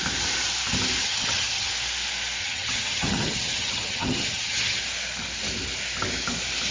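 Diced smoked sausage and onion sizzling in a metal pot, frying in the sausage's own fat with no oil. A spatula stirs and scrapes across the pot every second or so.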